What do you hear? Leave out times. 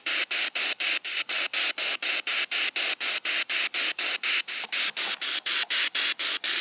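Spirit box radio scanner sweeping through frequencies with its antenna down, so it picks up almost no stations.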